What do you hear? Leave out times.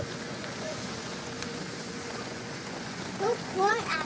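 Steady hiss of rain falling.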